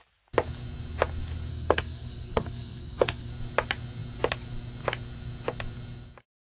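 Clicks of high heels stepping on a hard floor, about one every two-thirds of a second. About half a second in, the steady electric buzz of a neon sign starts under them, and both cut off abruptly near the end.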